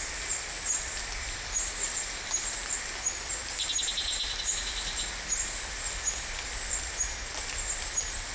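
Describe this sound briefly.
Outdoor ambience of insects chirping, with quick high ticks throughout.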